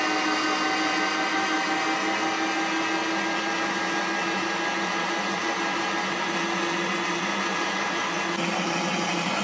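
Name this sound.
meat grinder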